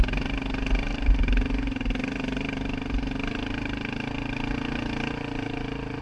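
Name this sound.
motorcycle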